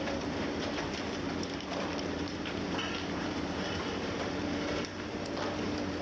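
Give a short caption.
Liebherr 954 long-front demolition excavator's six-cylinder diesel and hydraulics running steadily with a constant hum. Repeated crunching and clattering comes from concrete breaking and debris falling as the wall is torn down.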